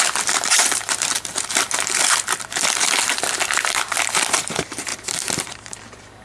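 Wrapper of a 2011-12 Elite hockey card pack crinkling and tearing as it is ripped open by hand, in a run of irregular crackles. It stops about five and a half seconds in.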